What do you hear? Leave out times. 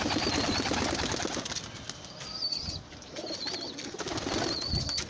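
Domestic pigeons cooing softly in a coop, with a few bursts of wing flapping.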